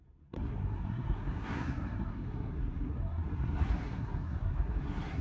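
Road and engine noise inside a moving car's cabin: a steady low rumble that cuts in suddenly, loud, under half a second in, with three brief swishes of passing vehicles.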